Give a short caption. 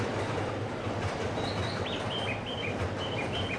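Shinkansen train running on the tracks as it pulls away, a steady rumble of wheels on rail and points that slowly fades.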